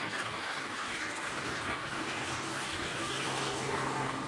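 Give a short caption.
Small helicopter lifting off and climbing, heard as a steady rushing noise of rotor and engine with the rotor downwash blasting the microphone.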